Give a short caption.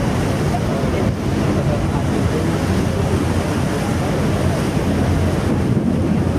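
Harbour ferry under way: a steady wash of water along the hull and wind on the microphone, over a low, steady engine hum.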